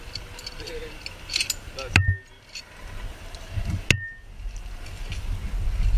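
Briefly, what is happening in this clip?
Zip-line trolley pulleys running along a steel cable.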